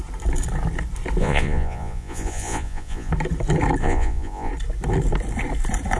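Muffled water sloshing and a steady low rumble, heard through a camera held in the water during night spearfishing, with irregular splashy noises from the swimmer's movements.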